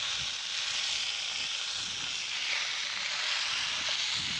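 Food frying in a pan on a portable gas camping stove: a steady sizzle.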